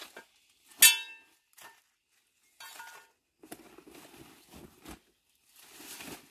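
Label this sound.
knocking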